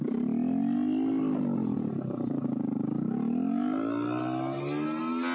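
Bajaj Pulsar NS160's single-cylinder engine revved loudly through an aftermarket SC Project slip-on exhaust: the pitch climbs and drops twice, then climbs again and holds near the end.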